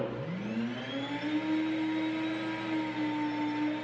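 Electric grain mill switched on, its motor spinning up with a rising whine over the first second, then running with a steady loud whir while grinding wheat into flour.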